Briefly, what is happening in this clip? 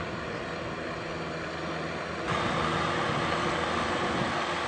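Kubota M6040 tractor's diesel engine running steadily under load, working a flooded rice paddy.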